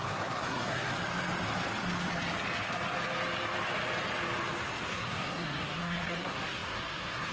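Model railway tank locomotive hauling coaches: a steady electric-motor hum and wheels rattling on the track, swelling as the train passes, then cutting out for a moment near the end.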